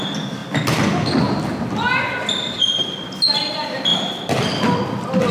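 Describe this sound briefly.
Volleyball rally on a hardwood gym court.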